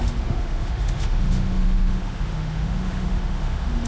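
Car running, heard from inside the cabin: a steady low rumble.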